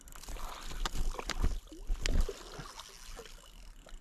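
A hooked bass splashing at the surface close to the bank as it is brought to the landing net. There is a cluster of sharp splashes and low thumps about one to two and a half seconds in, with lighter water sloshing around them.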